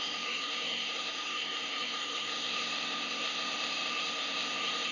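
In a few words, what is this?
hair dryer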